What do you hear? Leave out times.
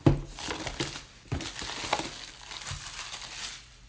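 Plastic shrink-wrap film on a cardboard box being slit with a utility knife and peeled off, crinkling and tearing, with scattered taps and scrapes of the box being handled.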